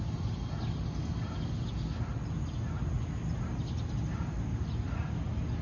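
Steady low outdoor background rumble with faint, short, high chirps repeating about twice a second.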